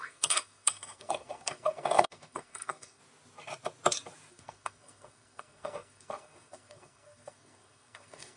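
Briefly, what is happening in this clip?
Scattered small metal clicks and clinks from hands working the Proxxon PD 250/e lathe's three-jaw chuck, its jaws being changed and the chuck turned by hand.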